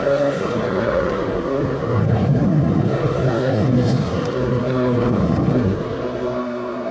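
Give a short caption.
Sentry 10V2T dual-tone outdoor warning siren sounding a steady chord, its pitch drifting slowly lower. Wind buffets the microphone in gusts.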